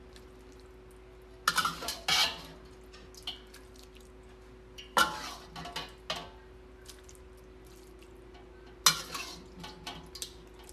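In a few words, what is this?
spoon and pot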